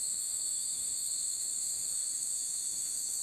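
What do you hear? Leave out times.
A steady, shrill chorus of insects: a dense high-pitched buzz that holds unchanged, with no separate strikes or ringing standing out.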